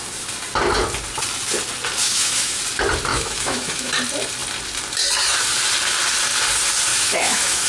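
Rice noodles and egg sizzling in a hot wok while metal tongs toss and mix them, knocking and scraping against the pan a few times. The sizzle grows louder about five seconds in.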